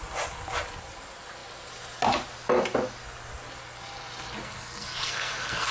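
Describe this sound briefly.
A pump oil mister sprays about six short squirts of oil over chicken in a pot.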